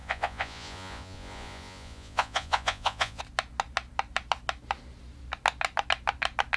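The side door panel of a Mechlyfe Ratel XS rebuildable AIO vape rattling loose in its frame as the device is shaken: rapid light clicking, about eight clicks a second, in three bouts with short pauses. The rattle is the sign of a loose-fitting door, a flaw the reviewer can't stand.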